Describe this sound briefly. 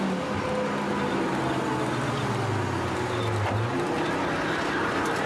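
Turbocharged inline five-cylinder engine of a 550+ hp Volvo 850 T5R heard from inside the cabin under hard driving.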